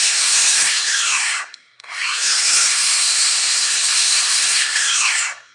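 DeWalt 60V Flexvolt 7-1/4" brushless cordless circular saw (DCS578) cutting a board at full speed. About a second in, the trigger is released and the electric brake winds the blade down in half a second; it starts up again with a rising whine, cuts on, and brakes to a stop again near the end.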